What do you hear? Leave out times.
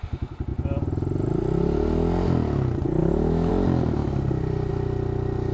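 Honda Monkey 125's single-cylinder four-stroke engine idling steadily.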